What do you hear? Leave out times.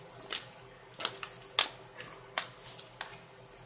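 A kitten's paws and claws scuffling on a cluttered desk as it pounces on and bats a Beanie Baby plush lobster among papers: irregular clicks, knocks and rustles.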